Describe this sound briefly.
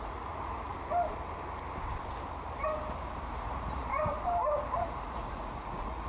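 Hunting dogs, beagles, baying while driving wild boar.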